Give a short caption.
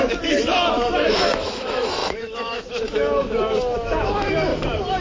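A group of men shouting and chanting together, many voices overlapping, with a few sharp knocks among them.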